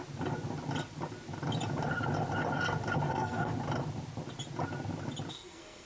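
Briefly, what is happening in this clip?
Metal mesh hamster wheel spinning with two Roborovski dwarf hamsters running in it: a low rumble with a dense patter of small clicks and rattles.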